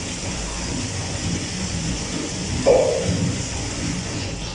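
Bathtub tap running into the tub as a steady rushing hiss, shut off near the end. A brief louder sound comes about three seconds in.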